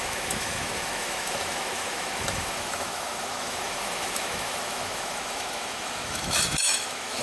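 Steady rush of a kitchen range hood exhaust fan over shrimp and oatmeal sizzling in a frying pan as they are stirred with a spatula. About seven seconds in comes a sharp double clatter of kitchenware, the loudest sound.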